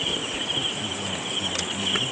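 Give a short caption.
Crickets chirping in a steady, fast-pulsing high trill, with a few faint clicks.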